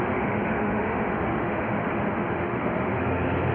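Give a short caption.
Hitachi diesel-electric locomotive hauling an express train away from the platform.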